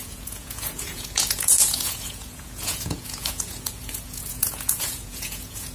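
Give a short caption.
Sticky slime full of tiny foam beads being stretched, folded and kneaded by hand, giving irregular crackles and sharp sticky snaps.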